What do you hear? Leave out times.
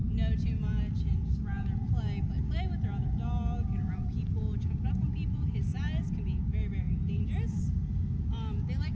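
A person talking over a steady, loud low rumble.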